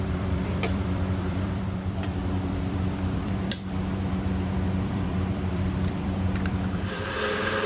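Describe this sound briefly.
Steady machine hum from kitchen equipment, with a few light clicks.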